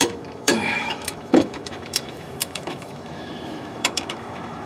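Click-type torque wrench and its ratchet working on brake caliper bolts being torqued to 40 ft-lb: about ten sharp, irregular metallic clicks, the loudest about one and a half seconds in, with a quick cluster about four seconds in.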